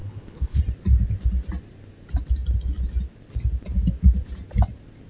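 Computer keyboard being typed on: an irregular run of light key clicks with dull low thumps under them.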